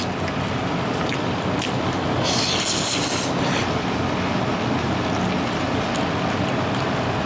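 Steady rumbling background noise of a restaurant dining room, with a few light clicks and a brief hissy rustle about two and a half seconds in.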